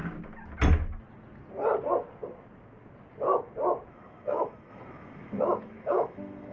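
A loud bang at the start and a sharp knock with a thud about half a second in, then a dog barking: about eight short barks, often two close together.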